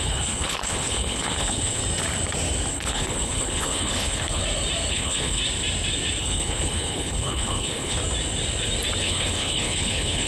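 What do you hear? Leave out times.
Night chorus of crickets and other insects: a steady, high-pitched trilling at two pitches. Over it come scattered short clicks and rustles of someone walking through undergrowth.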